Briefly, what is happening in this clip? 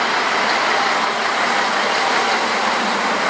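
Stadler Regio-Shuttle diesel railcars running at the platform.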